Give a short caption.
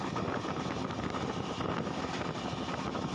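Steady running noise of a train at speed, heard from its window: wheels rolling on the rails with wind rushing past, and a few faint clicks.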